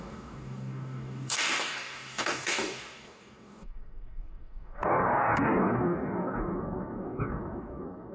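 A few sharp cracks, then a loud impact about five seconds in with a long tail that fades over several seconds: a .177 domed air-rifle pellet striking a row of water-filled aluminium drink cans, knocking them over and spraying water.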